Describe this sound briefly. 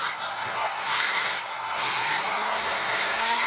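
Two-stroke petrol engines of 1/5-scale HPI Baja 5B SS radio-controlled buggies, one of them a fully modified 30.5 cc engine, revving hard on the track. The engine pitch rises and falls over and over as the cars accelerate and lift off, with more than one engine heard at once.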